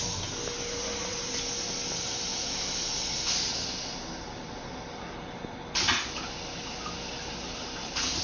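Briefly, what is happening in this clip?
Steady running noise inside a Metro-North M7 electric railcar, with a constant hum, broken by a few short knocks.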